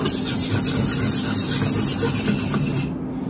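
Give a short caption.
A steel kitchen knife is rubbed back and forth on a diamond sharpening stone, a steady gritty rasping with a few short pauses. It is grinding down the shoulder behind the edge, not the edge itself.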